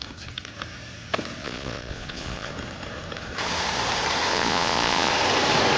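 Scattered light clicks and rattles of a rolling suitcase pulled over wet paving. About three seconds in, a steady loud hiss starts suddenly, and it cuts off just as suddenly at the end.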